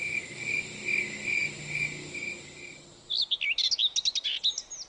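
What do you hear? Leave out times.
Nature ambience.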